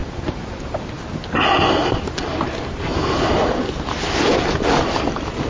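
A hiker breathing hard while scrambling up rock, a few loud breaths, with one sharp scuff of a boot on the rock about one and a half seconds in.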